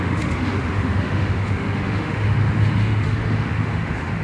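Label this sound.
city ambience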